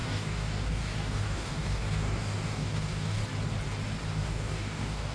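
Steady rainfall hiss with a constant low rumble underneath.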